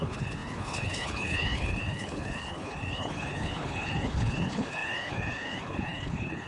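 Fairchild A-10 Thunderbolt II jets' twin General Electric TF34 turbofans running during the takeoff roll: a low rumbling jet noise, with wind gusting on the microphone. Over it, a thin rising whistle repeats about twice a second.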